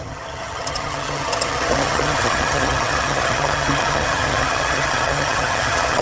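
Steady, faint background hum and hiss: room tone with a low hum, with a few faint clicks.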